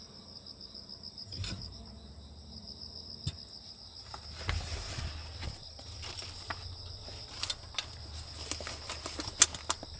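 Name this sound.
cricket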